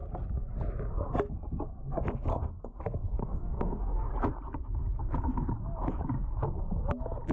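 Muffled underwater sound from a submerged camera in a swamped boat: a steady low churning rumble of lake water with many scattered knocks and clicks of gear moving against the hull.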